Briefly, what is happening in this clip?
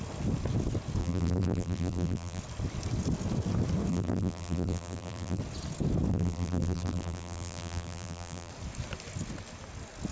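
Riding a bicycle on a road.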